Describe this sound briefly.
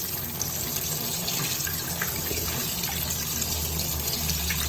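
Fisher & Paykel WL8060P1 top-loading washing machine filling, water running steadily into the tub.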